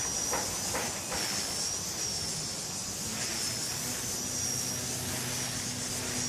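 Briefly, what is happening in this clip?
Walkera V120D02S micro RC helicopter in flight.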